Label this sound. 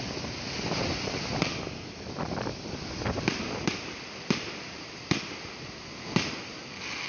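fireworks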